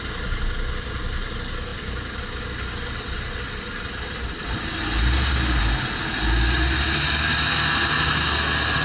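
2006 Volvo FE320 6x4 dump truck's diesel engine driving past and accelerating. It grows louder about five seconds in, dips briefly about a second later, then pulls on loudly with rising pitch.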